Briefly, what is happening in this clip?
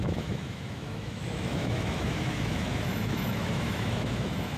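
Busy city road traffic, with vehicles running and passing in a continuous noise.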